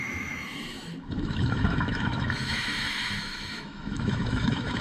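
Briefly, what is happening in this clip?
Scuba diver breathing through a regulator underwater.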